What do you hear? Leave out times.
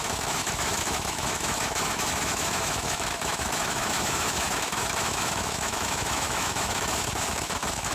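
Long strings of firecrackers bursting in one dense, unbroken crackle of rapid bangs.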